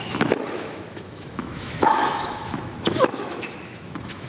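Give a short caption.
Tennis rally.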